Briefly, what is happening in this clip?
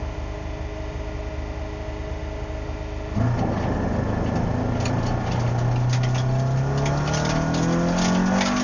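Inside a front-wheel-drive Honda Civic rally car.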